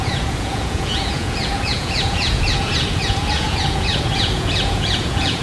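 Rose-ringed parakeet calling in a rapid series of short, high, downward-sweeping notes, about three or four a second, starting about half a second in. Faint.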